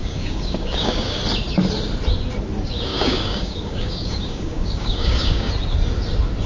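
Birds chirping now and then over steady low outdoor background noise.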